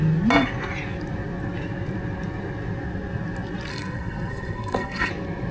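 A kitchen utensil clinking sharply against cookware twice, loudest about half a second in and again more faintly near five seconds, over a steady hum.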